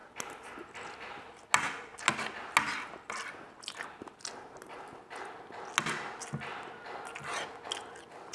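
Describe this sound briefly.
Close-up eating sounds: a fork and knife clinking and scraping on a ceramic plate, with chewing.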